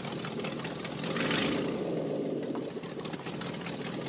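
Pickup truck's engine running rough, thought to have no exhaust fitted. It revs up for a second or so about a second in as the truck climbs the trailer ramps.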